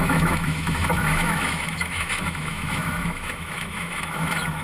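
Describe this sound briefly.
Water rushing and splashing along the hull of a Melges 24 racing sailboat under way, with wind buffeting the microphone.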